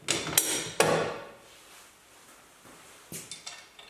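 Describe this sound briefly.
Irregular metallic clinks, taps and knocks from hand tools working on a car's rear suspension spring plate and trailing arm.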